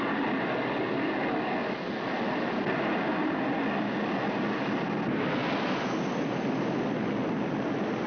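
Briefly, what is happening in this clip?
Rocket roar of ICBMs lifting off from their silos, a continuous loud rushing noise.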